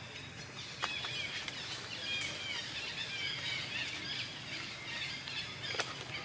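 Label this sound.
birds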